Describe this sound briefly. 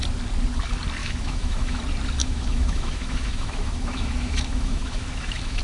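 Kayak paddling: water splashing and dripping off the paddle blades in irregular short splashes, over a steady low rumble.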